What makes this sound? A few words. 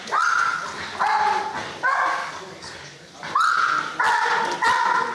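dog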